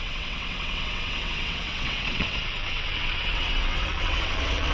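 Toyota Hilux's 2.4-litre four-cylinder diesel idling steadily, slowly getting louder.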